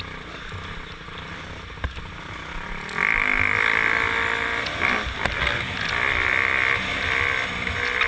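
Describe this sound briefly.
Dirt bike engine running hard, its pitch repeatedly rising and falling as the throttle opens and closes over the track.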